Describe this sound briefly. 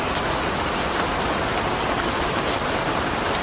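A steady, even rain-like hiss with scattered faint ticks, unchanged throughout.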